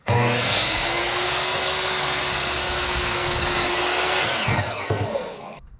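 Ryobi sliding miter saw motor spinning up with a quick rising whine, running steadily while the blade cuts a wooden furring strip, then winding down with a falling whine once the trigger is released.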